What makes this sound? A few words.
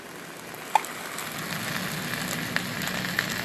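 sizzling food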